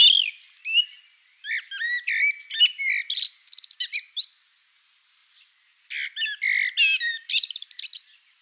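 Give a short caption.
Common blackbird (Turdus merula) singing: six phrases of fast, high, twittering notes that rise and fall, separated by short pauses.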